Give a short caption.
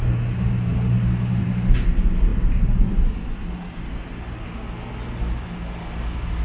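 Gondola cabin running along its cable: a steady low hum and rumble heard inside the cabin.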